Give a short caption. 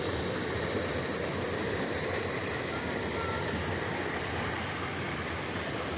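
Rocky stream rushing over a cascade between boulders.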